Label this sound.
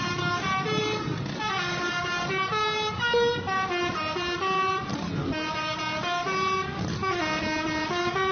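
bus horn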